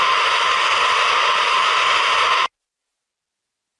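Steady TV static hiss that cuts off suddenly after about two and a half seconds.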